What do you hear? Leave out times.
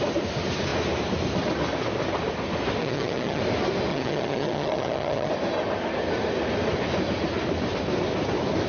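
Freight train of covered hopper cars rolling past at close range, its steel wheels clattering rhythmically over the rail joints.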